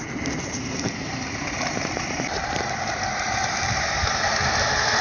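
Outdoor noise: a steady hiss with many small crackles, slowly growing louder.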